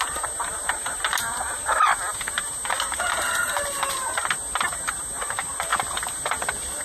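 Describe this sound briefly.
Chickens in a pen clucking and calling, with many short clicks and scratches throughout.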